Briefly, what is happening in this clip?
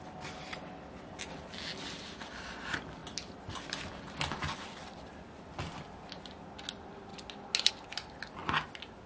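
Scattered small clicks and taps of a screwdriver and small metal engine parts being handled on a bench mat while the carburettor is unscrewed and taken off a model glow engine.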